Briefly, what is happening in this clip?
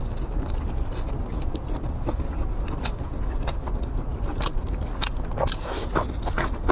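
Close-miked eating sounds: chewing and biting soft glazed meat and a fried meat-filled bun.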